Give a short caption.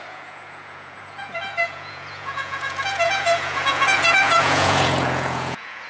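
A car horn tooting in a quick string of short beeps at a few different pitches, while a car's engine and tyres grow louder as it approaches.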